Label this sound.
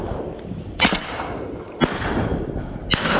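shotgun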